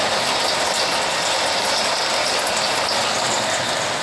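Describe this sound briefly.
Heavy rain falling steadily.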